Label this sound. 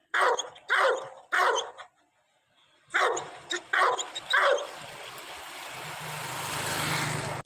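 dog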